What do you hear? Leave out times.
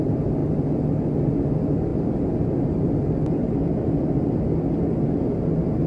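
Airliner cabin noise in flight, heard from inside the aircraft lavatory.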